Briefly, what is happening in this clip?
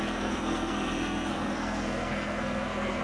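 Wheat thresher running steadily with a low engine drone.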